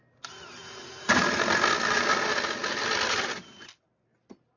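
DeWalt 20V cordless drill spinning up with a Spyder hole saw, then cutting into a wooden block for about two seconds before the motor stops and winds down.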